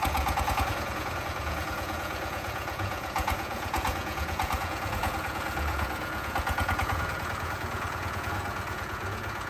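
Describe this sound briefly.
Single-cylinder horizontal diesel engine of a farm tractor, hand-cranked.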